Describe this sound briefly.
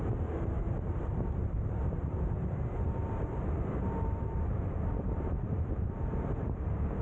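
Riding on a motor scooter: wind buffeting the camera microphone over the small engine's steady running and tyre noise, with a few faint short high tones now and then.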